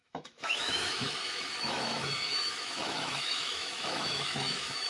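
Electric hand mixer switched on about half a second in, its motor whine rising as it spins up and then holding steady while the beaters churn through thick cake batter with a low sound that swells and fades about once a second.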